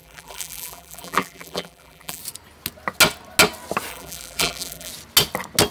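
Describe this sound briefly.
Irregular sharp clicks and taps as garlic cloves are peeled by hand and set down on a thick wooden chopping block, about a dozen in all.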